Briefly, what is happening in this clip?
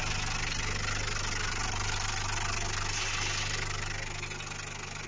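Trough-type vibratory finishing machine running: a steady low hum from its vibratory motor under a constant rattle of the media tumbling in the trough.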